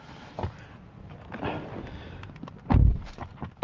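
Soft rustling of a person shifting on a car's rear seat, then a single dull thump about three seconds in as his body or legs knock against the seat and seatback while he settles in.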